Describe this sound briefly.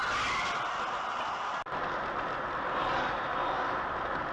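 Road noise from a moving car: a steady rush of tyres and wind.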